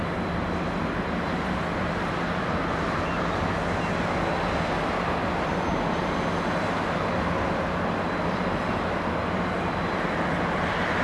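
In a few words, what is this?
diesel locomotive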